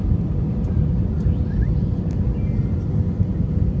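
Steady cabin noise inside an Airbus A320 descending on approach: a deep, even rumble of engines and rushing air with a thin steady hum above it.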